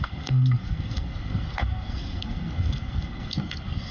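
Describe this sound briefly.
Eating sounds: chewing, and meat being pulled from a cooked goat head by hand.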